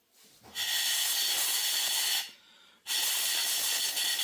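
Compressed air hissing through the ports of a motorcycle rear brake master cylinder in two long bursts, each about a second and a half, with a short gap between. The air blows leftover fluid out of the passages to clear them and check they are not clogged.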